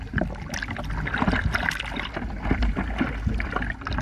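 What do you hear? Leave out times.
Water splashing and sloshing right at the microphone as a surfer paddles a surfboard prone through the surf, with many sharp spatters.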